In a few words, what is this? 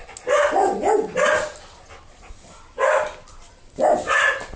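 dog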